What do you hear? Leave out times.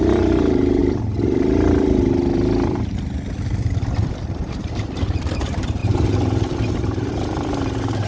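Quad bike engine running under a steady low drone, its pitch rising and falling several times as the throttle is opened and eased off.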